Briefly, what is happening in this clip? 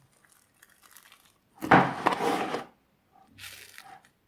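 Hands pressing, stretching and pulling apart bubbly slime full of air bubbles, in irregular bursts of sticky tearing and crackling.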